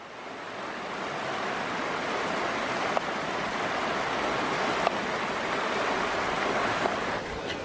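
Rushing water of a fast-flowing river or stream, fading in at the start, with a few faint taps of a knife on a wooden cutting board.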